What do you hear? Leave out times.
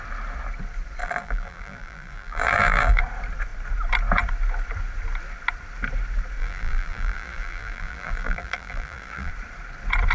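Water rushing along the hull of a J/24 sailboat under sail, with wind rumbling on the microphone and scattered sharp knocks and clicks from the deck.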